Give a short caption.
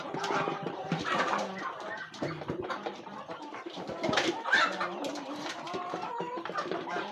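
Mixed flock of chickens, ducks and geese feeding from metal basins of rice: a steady jumble of clucking and short calls, with a few sharp clicks.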